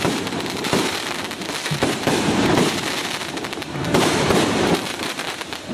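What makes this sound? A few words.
firecrackers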